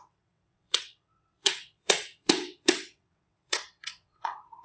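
Steel laminations of a small step-down transformer's core being pried loose with a screwdriver, giving about ten sharp clicks and taps of metal on metal, some in quick runs of two or three.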